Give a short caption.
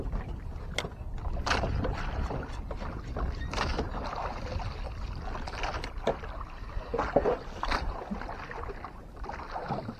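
Water sloshing and slapping irregularly against the hull of a small wooden outrigger boat, over a steady low rumble.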